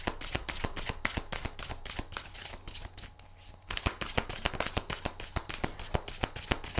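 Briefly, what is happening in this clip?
A tarot deck being shuffled by hand.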